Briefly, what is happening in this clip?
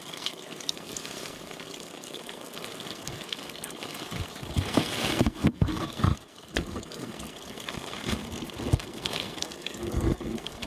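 Water leaking through the floor at a tile shower pan's drain, pouring and dripping steadily into the crawl space below while the shower runs; the leak is the sign of a torn or missing waterproofing layer under the pan.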